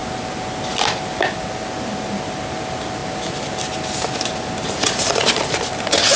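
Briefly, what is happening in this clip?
Cardboard and paper watch packaging being handled and opened: scattered taps, clicks and short scrapes and rustles.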